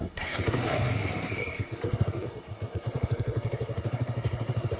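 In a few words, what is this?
motorcycle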